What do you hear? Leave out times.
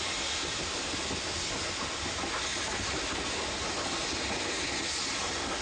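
Narrow-gauge steam-hauled freight train running, heard from one of its open cars: a steady rumble and clatter of the cars on the rails.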